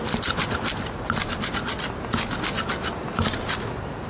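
A mezzaluna chopping fresh coriander on a chopping board: sharp knocks of the blade about once a second, some in quick pairs.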